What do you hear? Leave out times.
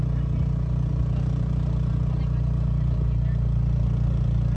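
Small passenger vehicle's engine running steadily as it drives along, heard from inside the cabin.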